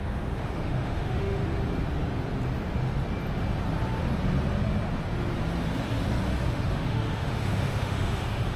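Steady city street traffic noise: cars running past on the road as a continuous low rumble with no distinct events.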